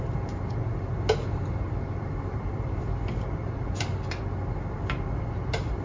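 Wooden chopsticks tapping lightly against the pan and bowl as pieces of teriyaki chicken are picked up and set on rice. About six small sharp clicks, the clearest about a second in, over a low steady hum.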